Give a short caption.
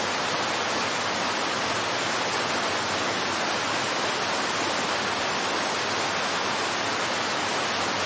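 Steady rushing of water from the man-made waterfall on Seoul's Cheonggyecheon stream: an even, unbroken hiss of falling water.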